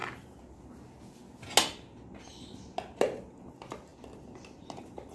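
A handful of short clinks and knocks as a metal spoon and a jar of pizza topping sauce are handled to scoop out the sauce, the loudest about two seconds in and near the end.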